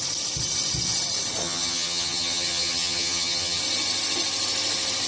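Pet food pellet extruder running steadily, a constant hiss over a low hum. Two low thumps come about half a second and a second in.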